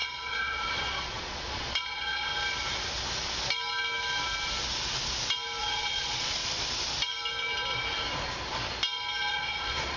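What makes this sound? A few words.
steam locomotive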